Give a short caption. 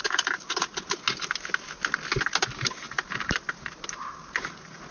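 Scattered light clicks, taps and rustles of hand wiring: a screwdriver and stripped wires worked into the terminals of an L14-30 generator inlet connector.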